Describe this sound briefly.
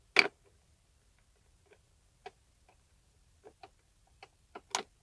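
Scattered sharp clicks and taps of a screwdriver against the plastic taillight lens and its screws, about nine in all.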